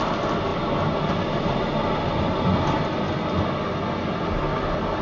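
Steady mechanical hum and hiss of a Mir deep-sea submersible's machinery running in its cabin.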